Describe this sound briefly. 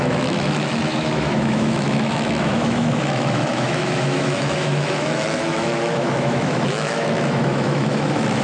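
Engines of many compact demolition-derby cars revving and running hard at once, rising and falling in pitch, with an occasional crash as the cars hit each other.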